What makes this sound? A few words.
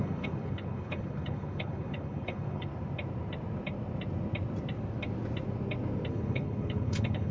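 warning beeper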